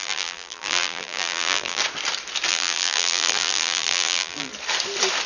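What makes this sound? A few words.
plastic bag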